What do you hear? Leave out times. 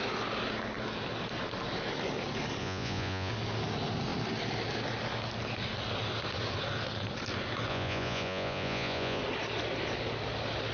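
A camcorder riding on an HO-scale model railroad flat car, pushed by hand along the track.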